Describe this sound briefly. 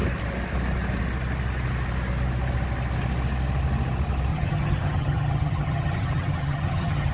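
Heavy diesel engine running steadily at low revs, its note shifting a little now and then.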